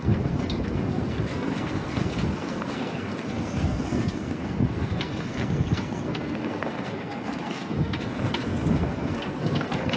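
Wind buffeting the microphone on a moored sailboat's deck: a steady rumbling rush with scattered small clicks.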